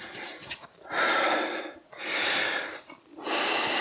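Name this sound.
breathing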